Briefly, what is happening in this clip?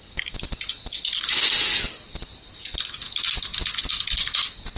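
Computer keyboard typing: runs of rapid keystrokes broken by short pauses.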